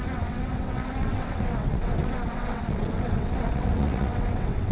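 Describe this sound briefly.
Force 1 F100 Ghost (MJX Bugs 3) brushless quadcopter's motors and propellers buzzing in flight. The pitch rises and falls as the throttle changes, over heavy low rumbling of strong wind buffeting the microphone.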